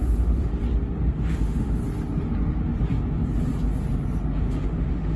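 Steady low rumble and hum inside a stationary Intercity 125 (HST) passenger coach standing with its power cars running, with a faint steady tone and a few light clicks.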